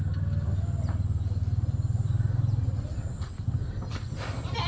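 Steady low rumble on the phone microphone with faint short bird chirps, then a goat bleating with a wavering, quivering call beginning a little over four seconds in.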